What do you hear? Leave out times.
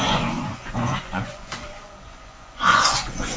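Dog growling in play, in a run of short rough bursts.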